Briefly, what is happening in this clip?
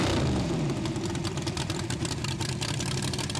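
Drag-race pickup's engine running at low speed in the staging lanes.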